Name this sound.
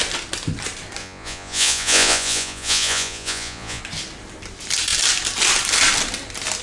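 card pack wrapper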